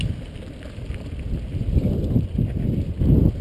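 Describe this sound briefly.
Mountain bike riding fast down a dry dirt trail: a constant low rumble of tyres and wind buffeting the microphone, with scattered clicks and rattles of the bike over bumps.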